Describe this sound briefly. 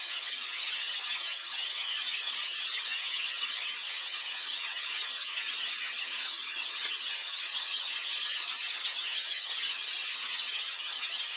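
Garden pond's water feature running steadily, an even wash of moving water.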